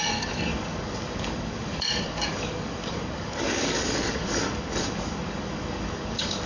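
Eating sounds: a spoon clinks twice against a glass bowl, then a short slurp of noodles about three seconds in, and a few light clinks near the end.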